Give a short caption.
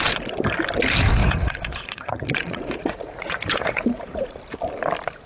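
A diver and the camera plunging into the sea.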